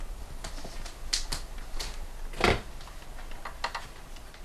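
Scattered clicks and light knocks of small parts being handled and fitted onto a Printrbot 3D printer's carriage, with one louder knock a little past halfway and a quick run of clicks near the end.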